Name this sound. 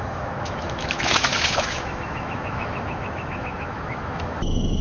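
fish splash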